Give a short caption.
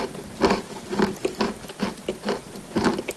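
Close-miked eating sounds from a spoonful of soft, sticky paste: wet lip smacks, tongue clicks and the spoon against the lips. These come as a quick, irregular crackle of many small clicks.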